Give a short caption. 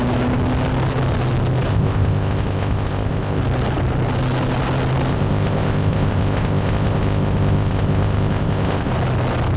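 Engine of an open-cockpit track car at speed, under heavy wind rush on the onboard microphone; the engine holds a steady note for most of the time.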